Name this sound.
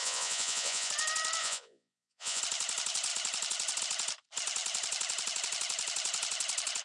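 airsoft gun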